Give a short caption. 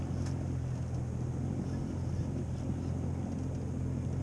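A boat's outboard motor idling, a steady low hum that stays even throughout.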